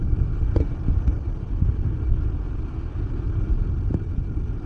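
Wind buffeting the microphone as a low, steady rumble, with a couple of faint knocks.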